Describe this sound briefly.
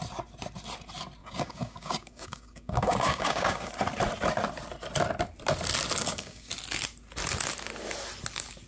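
Clear plastic wrapper of a trading-card pack being crinkled and torn open by hand.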